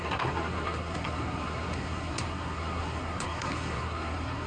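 Room tone: a steady low hum, with a brief knock about half a second in and a few faint, sharp clicks later.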